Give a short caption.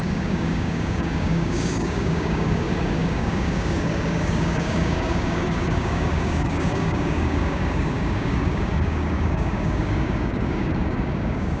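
Train running at a station platform: a steady rumble of wheels on rails.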